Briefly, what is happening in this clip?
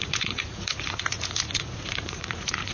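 Hands rubbing a wet chili and salt paste into a raw pork rib, making sticky squelches and smacks.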